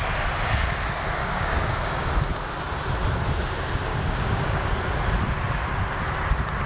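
Strong wind buffeting the microphone in an uneven low rumble, with a dense field of cloth flags flapping and fluttering in the wind.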